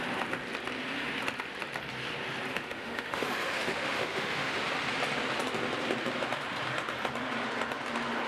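00 gauge model steam locomotive and coaches running on the track: a steady whirring rush from the motor and wheels, with many small clicks from the wheels passing over rail joints.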